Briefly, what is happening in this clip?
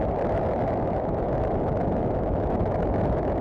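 Steady, muffled rush of wind and riding noise from a Honda CBF1000 motorcycle cruising at an even speed, picked up by an action camera mounted on the bike or rider.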